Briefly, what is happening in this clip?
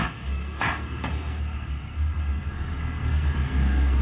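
A heavy cleaver chopping goat mutton on a wooden log chopping block.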